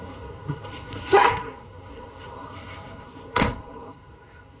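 A short car horn toot about a second in, then a car door slamming shut a couple of seconds later.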